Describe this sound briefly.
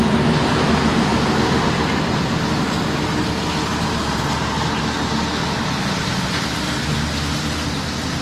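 Road traffic with a steady low engine hum.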